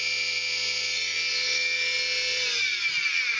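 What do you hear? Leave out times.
Dishwasher pump motor run from a variable frequency drive, its worn bearings making a crunchy grinding noise.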